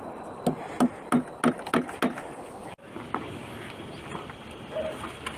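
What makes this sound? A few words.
hammer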